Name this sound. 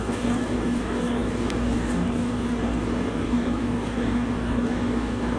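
machine hum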